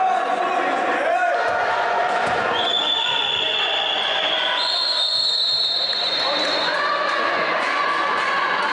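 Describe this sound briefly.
A handball bouncing on the wooden floor of a sports hall, with players' voices, over a continuous whine that shifts pitch several times.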